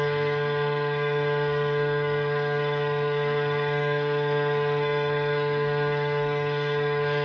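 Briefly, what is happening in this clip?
A sound installation's steady drone: a low hum with a strong higher tone and many overtones stacked above it, unchanging in pitch and level.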